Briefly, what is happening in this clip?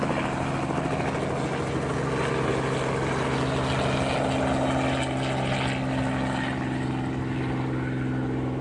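Light helicopter running and flying off.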